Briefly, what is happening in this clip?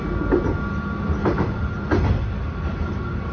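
Diesel railcar running, heard from inside: the engine's steady drone with wheels clicking over the rail joints.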